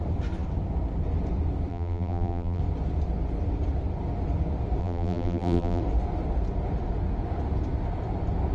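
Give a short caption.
Running noise of a CAF-built MTR Tung Chung line train heard from inside the car.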